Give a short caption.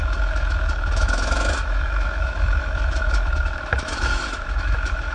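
Dirt bike engine running steadily at low speed on the move, with heavy wind rumble on the microphone.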